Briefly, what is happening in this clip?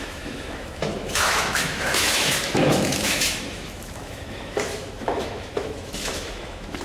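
A run of irregular thumps and knocks, with some indistinct voices, echoing in a large room.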